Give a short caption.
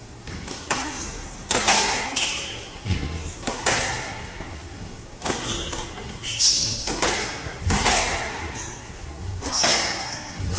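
A squash rally.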